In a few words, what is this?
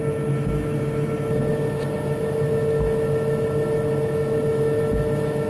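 rolling pin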